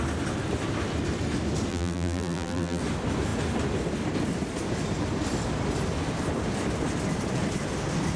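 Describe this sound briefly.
Mixed freight train cars rolling past close by: a steady rumble and clatter of steel wheels on the rails.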